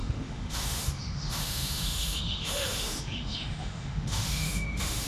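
Aerosol spray paint can hissing in five short bursts, each from about a third of a second to almost a second long, with brief gaps between them.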